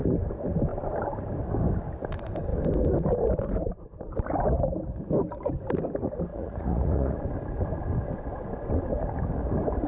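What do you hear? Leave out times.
Muffled underwater sound picked up by a camera in the sea.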